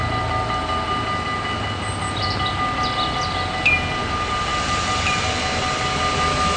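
Level-crossing bells ringing steadily with the barriers down, while an approaching Arriva Spurt GTW diesel railcar grows louder toward the end.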